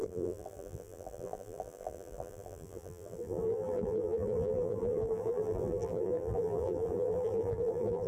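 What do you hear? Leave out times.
Muffled underwater sound of a flowing stream picked up by a submerged camera.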